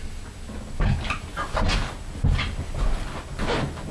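Several short dull knocks and bumps, spread over a few seconds, while a towel is handled inside a fiberglass bathtub.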